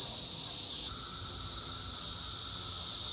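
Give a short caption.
Chorus of 17-year periodical cicadas singing in the trees: a steady, high-pitched, droning hum of thousands of insects.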